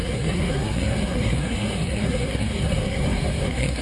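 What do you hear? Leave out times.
2006 Kawasaki ZX-6R 636's inline-four engine idling steadily, heard close up through a camera mounted on the bike.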